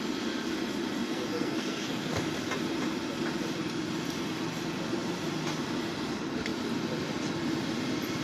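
Samosas deep-frying in a large kadai of hot oil over a gas burner: a steady low roar with sizzling, and a few light clicks.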